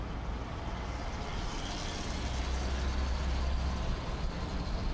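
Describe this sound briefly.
Rush-hour traffic on the roadway beside the bike lane: a steady rush of cars and trucks heard from a moving bicycle.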